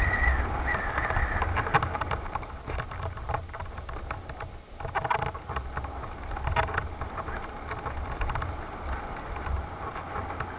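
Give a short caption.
Riding down a rough forest trail: steady wind rumble on the microphone and the rattle of the ride over stones.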